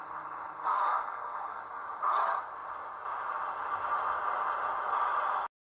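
Sound-fitted model of Bulleid Pacific locomotive 35004 running slowly, its DCC sound decoder playing steam exhaust chuffs through a small speaker: two loud chuffs about a second and a half apart over a steady hiss. The sound cuts off suddenly near the end.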